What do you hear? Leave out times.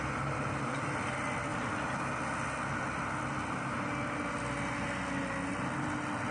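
Caterpillar 312C hydraulic excavator's diesel engine running steadily while digging and loading, its note dipping and rising with the load, with a few brief sharp knocks.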